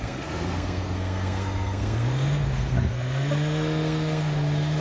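Mahindra Thar's engine revving under load as it pulls through a soft, wet paddy field. The engine note holds low, then climbs about two seconds in and stays at the higher pitch.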